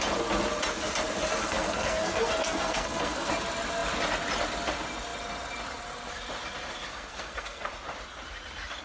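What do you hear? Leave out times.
Konan Railway Series 7000 electric train, ex-Tokyu 7000, pulling away from the station.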